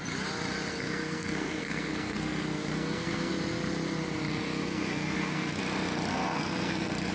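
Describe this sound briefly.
Small petrol engine of a walk-behind yard machine working a dirt patch in the lawn, running steadily with its pitch repeatedly dipping and recovering as it takes load.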